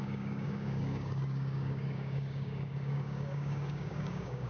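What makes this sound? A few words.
pickup truck engine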